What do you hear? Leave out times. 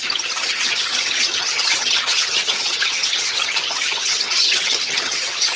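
Water trickling steadily into a small garden pond, with short splashes from a common blackbird bathing in it.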